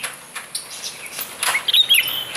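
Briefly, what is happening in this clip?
Sooty-headed bulbul (kutilang) singing: short phrases of quick, bright chirping notes.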